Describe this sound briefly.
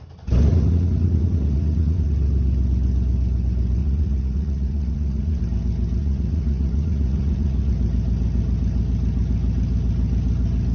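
LQ4 6.0-litre V8 on open headers, cold-started.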